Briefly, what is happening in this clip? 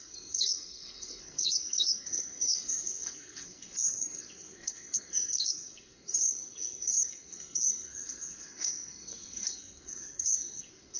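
Hawfinch calling.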